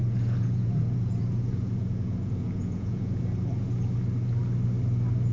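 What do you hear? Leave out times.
Steady low mechanical hum.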